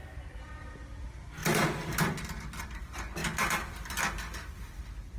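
Chrome draw latches on a powder-coated steel toolbox being flipped open, a few sharp metallic clicks and clacks spread over about two and a half seconds, the first the loudest. Then a softer clack as the lid lifts.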